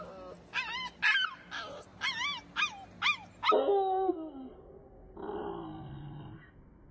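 Pitbull puppy yipping, a run of short high-pitched yips about two a second, then breaking into a drawn-out howl that falls in pitch about three and a half seconds in, followed by a fainter howl.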